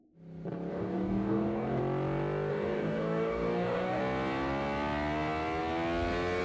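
Motorcycle engine accelerating hard in one long pull, its pitch rising steadily. It starts after a moment of quiet, about half a second in.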